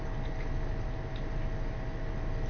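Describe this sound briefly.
Steady low hum with a faint constant whine, and scattered light clicks and taps throughout.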